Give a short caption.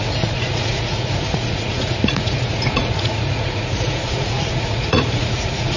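Hands tossing diced raw beef on a ceramic plate: a faint, soft rustling over a low steady hum.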